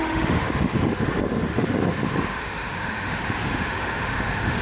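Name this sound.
freight train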